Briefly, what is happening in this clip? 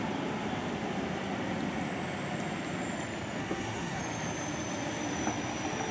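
Fire engine's diesel engine running as the pumper pulls through an intersection amid street traffic.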